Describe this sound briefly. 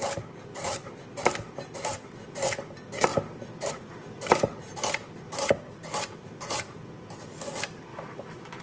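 Chef's knife slicing a carrot into rounds on an end-grain wooden cutting board.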